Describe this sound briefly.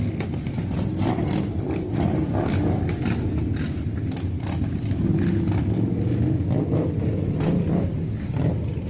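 A big group of Harley-Davidson motorcycles, their V-twin engines running in a steady low rumble as they ride slowly in.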